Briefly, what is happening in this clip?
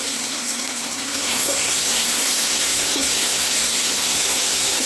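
Potato pieces sizzling as they fry in hot oil with nigella seeds and green chillies in a kadai.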